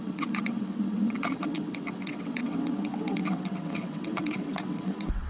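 Light, irregular clicks of a computer keyboard and mouse, a few a second, over a faint steady hum.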